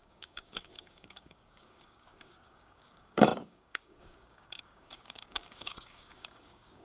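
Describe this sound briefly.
Irregular metallic clinks and clatter of hand tools and bolts against the steel mounting bracket of a Honda Accord's VSA (ABS) modulator as its 10 mm bracket bolts are taken out.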